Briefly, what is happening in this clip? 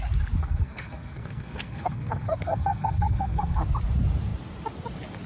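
Chickens clucking: a few scattered soft clucks.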